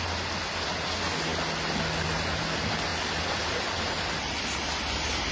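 Fast-flowing floodwater rushing and churning, a steady wash of water noise from a river in spate after heavy storm rain, with a low steady rumble underneath.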